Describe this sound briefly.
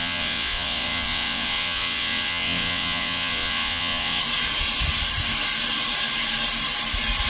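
Steam locomotive standing still, with steam escaping in a steady, even hiss.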